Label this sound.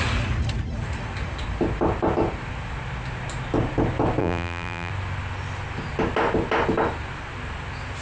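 hammer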